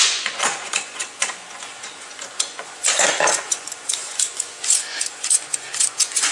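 Irregular metallic clicks and ticks of spray-gun parts and hand tools as the trigger stud and screw are fitted back onto a Lynx 100C spray gun. A louder scraping rattle comes right at the start and another about two and a half seconds in.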